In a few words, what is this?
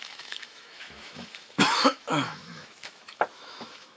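cough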